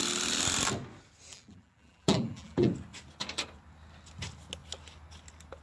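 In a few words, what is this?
cordless drill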